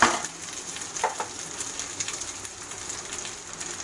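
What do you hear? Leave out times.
Basmati rice frying and sizzling in oil and ghee in a kadai as it is stirred with a spatula.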